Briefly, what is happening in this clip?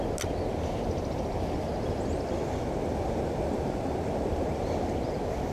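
Steady low rushing outdoor noise at the canal side.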